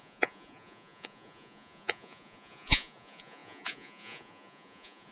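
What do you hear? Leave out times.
Lock pick and tension wrench working a Corbin pin-tumbler padlock.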